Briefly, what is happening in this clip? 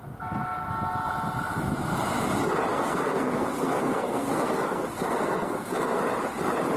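Level crossing alarm ringing steadily over a low rumbling noise.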